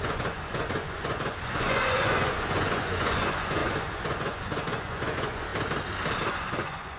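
KiHa 120 diesel railcars running past along the track, wheels clicking rapidly over the rails. The sound swells about one and a half seconds in and fades toward the end as the cars move away.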